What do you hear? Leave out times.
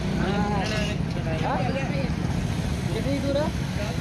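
Steady low drone of vehicle engines in street traffic, with faint voices talking over it.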